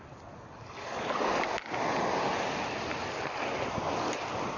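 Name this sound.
ocean waves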